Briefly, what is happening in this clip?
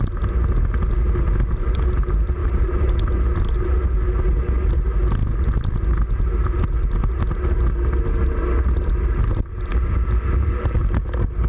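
Riding noise picked up by a GoPro on a Jamis Dakota 29er mountain bike rolling along a dirt trail: a loud, steady low rumble of wind over the camera and tyres on packed dirt.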